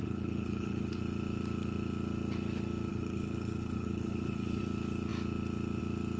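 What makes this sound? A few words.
air compressor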